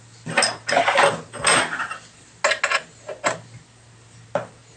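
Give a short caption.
A metal mounting plate and its nuts being handled and fitted over threaded studs on a mill table: irregular metallic clinks and knocks.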